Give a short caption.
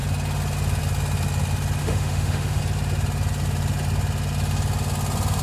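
Scag Tiger Cat II zero-turn mower engine running steadily at an even speed.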